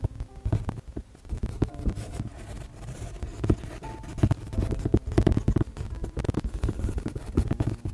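Prismacolor colored pencil scratching across drawing paper in many quick, short strokes, over a low rumble.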